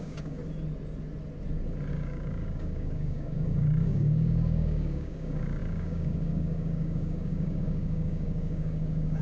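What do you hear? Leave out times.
Car idling with a steady low hum, heard from inside the cabin.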